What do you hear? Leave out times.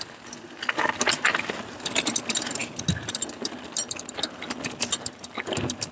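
Carrera Hellcat mountain bike rattling over a rough trail.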